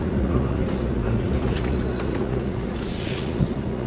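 Steady low engine and road rumble of a Suzuki car, heard inside the cabin while it drives, with a brief hiss about three seconds in.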